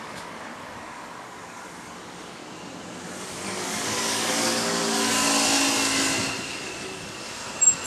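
Double-decker bus approaching along a busy road and pulling in to the stop, its engine noise swelling to a peak about five to six seconds in and then easing, with a brief high squeal near the end as it comes to a halt.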